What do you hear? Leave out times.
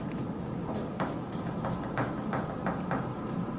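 Pencil writing on a sheet of paper: short, irregular scratching strokes as characters are written by hand.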